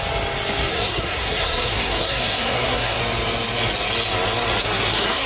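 Diesel engine of a pulling tractor running flat out under load as it drags the weight-transfer sled, a steady heavy engine note that grows gradually louder as it approaches.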